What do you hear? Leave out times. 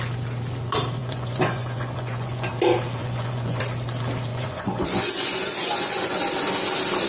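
Slotted metal spoon knocking against a nonstick frying pan of stir-fried beef and vegetables, about six sharp clinks spread through the stirring.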